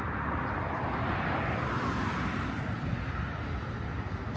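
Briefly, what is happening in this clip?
Road traffic: a steady rumble of passing cars.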